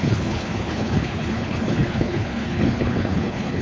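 Freight train of open wagons rolling past on the track, its wheels knocking irregularly over rail joints over a steady rumble.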